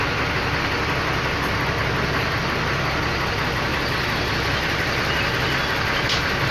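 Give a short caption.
Steady outdoor background noise with a few brief clicks scattered through it, and faint voices.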